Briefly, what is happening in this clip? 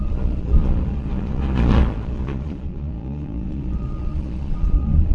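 Hyundai HX220AL excavator's diesel engine running under steady work.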